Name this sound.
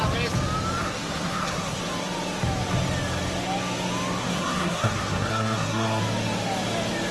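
fire engine siren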